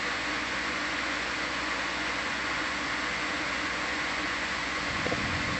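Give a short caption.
Steady hiss of an open control-room audio feed with a faint high whine.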